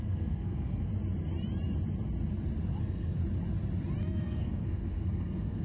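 Steady low rumble of an airliner's engines and rushing airflow heard from inside the cabin, with the flaps extended on the approach to landing.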